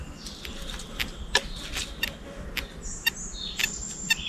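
XP Deus 1 metal detector sounding faint, high-pitched target tones through its headphones as the coil sweeps over a very small target, a 0.04 g watch hand, so the signal is weak. Scattered faint clicks are heard with it.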